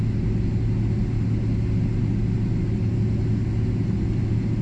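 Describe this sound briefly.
Jet airliner taxiing after landing, heard from inside the passenger cabin: a steady low drone from the engines and cabin, with a constant deep hum.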